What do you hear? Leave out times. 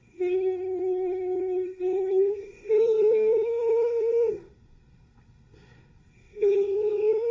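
A single voice holding two long notes.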